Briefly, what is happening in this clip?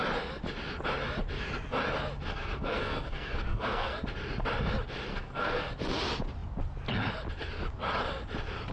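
A runner breathing hard at race pace.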